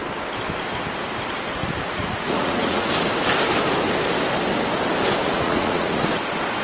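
Wind on the microphone over the steady wash of sea surf. It gets louder suddenly a little under two and a half seconds in and eases off again near the end.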